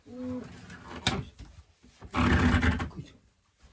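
A man laughing: a short voiced laugh near the start, then a louder, rough burst of laughter a little past halfway, with a sharp knock about a second in.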